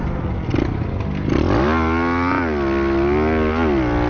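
Pit bike engine revving up hard about one and a half seconds in, its pitch climbing and then held high, with a brief dip in pitch about halfway through.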